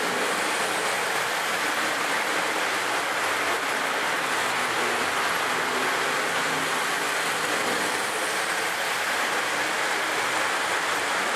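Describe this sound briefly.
Several model trains of different scales, O-scale Lionel sets among them, running at once on their track loops: a loud, steady rush of wheels rolling over rail joints and the hum of their motors, noisy enough to drown out talk.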